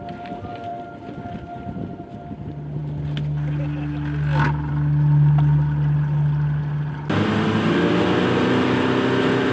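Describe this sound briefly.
Boat engines running as inflatable assault boats get under way and move across the water, with wind on the microphone.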